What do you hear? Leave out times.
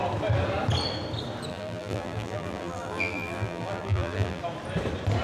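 A handball bouncing and thudding on a sports-hall floor during play, in scattered sharp knocks, with players' shouts and calls echoing in the hall.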